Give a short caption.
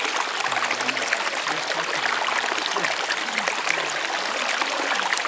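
Small, shallow brook running over stones, a steady rush of trickling water.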